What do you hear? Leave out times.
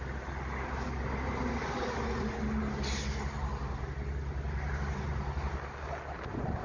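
Double-decker tour bus under way, heard from inside its upper deck: a steady low engine and road drone.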